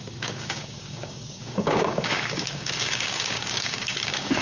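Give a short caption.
Light metallic clinks and rattles of small parts being handled: the hardware of a sway bar end link bushing kit (bushings, rod, nut) and its packaging.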